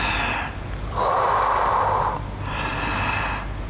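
A woman breathing audibly in time with a Pilates exercise: three breaths, the middle one the loudest and longest.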